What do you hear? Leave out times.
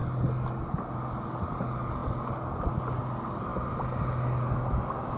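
Kayak paddle strokes dipping and splashing with water washing against a plastic sit-on-top kayak's hull, heard over steady wind and water noise on a GoPro microphone, with scattered small splashes and drips and a low hum that comes and goes.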